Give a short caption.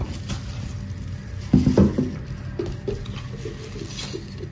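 Clinks and knocks of a dish and utensils as raw silver pomfret is handled for seasoning, scattered and irregular.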